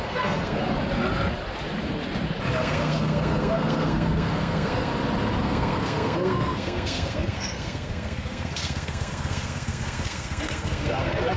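Roadside street ambience: motor traffic going by under a continuous low rumble, with people talking in the background.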